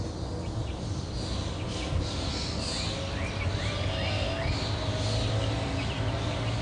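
Young chickens, pullets of four to five weeks, peeping again and again at about one call a second, with a quick run of four short rising chirps in the middle, over a steady low hum.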